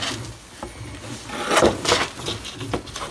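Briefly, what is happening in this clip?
Scattered handling noises.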